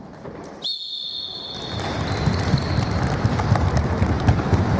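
A whistle sounds about a second in, one long high blast that fades, as the signal to go. A crowd of children sprints off across a sports hall floor, a rush of running footsteps and shoe squeaks that grows louder.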